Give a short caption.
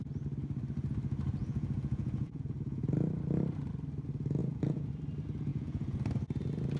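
Motorcycle engine running steadily while riding along, loud and close, with a few short knocks over it.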